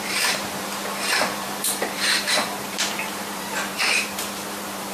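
Nessmuk knife slicing into a willow spoon blank: about eight short, crisp carving cuts at uneven intervals. A faint steady hum runs underneath.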